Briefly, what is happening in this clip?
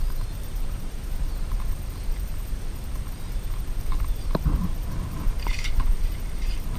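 Short rustles and small water splashes as a brown trout is handled in a landing net, over a low steady rumble.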